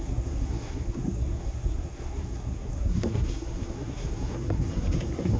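Wind buffeting the microphone and water slapping against a kayak's hull, with scattered small clicks and splashes that grow more frequent about halfway through.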